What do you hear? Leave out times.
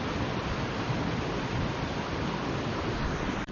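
Rushing water of a stream cascading over rocks, a steady loud rush.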